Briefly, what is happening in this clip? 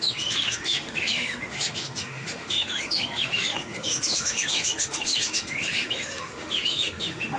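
A flock of caged budgerigars chirping and chattering without pause, many short overlapping high calls.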